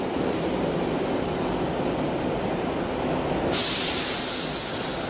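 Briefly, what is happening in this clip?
Sydney Trains C-set double-deck electric train pulling away from the platform.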